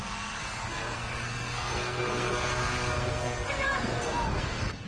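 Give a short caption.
Outdoor city traffic noise.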